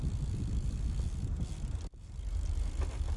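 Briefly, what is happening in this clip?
Steady low rumble of riding: wind on a moving camera's microphone, and BMX tyres rolling on asphalt.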